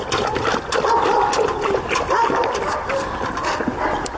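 Sled dogs lapping and splashing water from a metal bucket, a quick irregular run of wet clicks.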